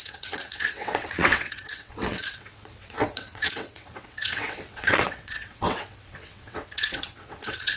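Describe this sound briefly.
Lace bobbins clicking and clinking against one another in quick, irregular clusters as pairs are crossed and twisted in bobbin-lace work.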